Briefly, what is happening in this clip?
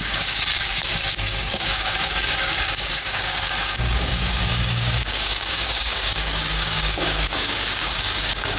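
Marinated chicken pieces sizzling in hot oil in a shallow nonstick pan.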